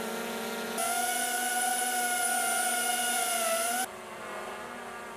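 Drone propellers hovering, cut between three takes. First a DJI Mini 4 Pro about 1.2 m away. From about half a second in, a louder DJI Avata 2 at the same distance, its fast-spinning props giving a high whine and hiss. From about three and a half seconds in, the Mini 4 Pro at 10 m, quieter.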